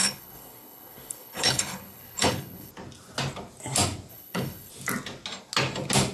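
Steel wrench clicking and creaking against a brass nut as the Y-strainer fitting on a boiler's water inlet is tightened. It comes as a series of about eight short, sharp sounds, roughly one every half second, starting about one and a half seconds in.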